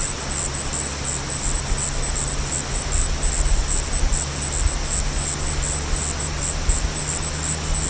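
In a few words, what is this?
cricket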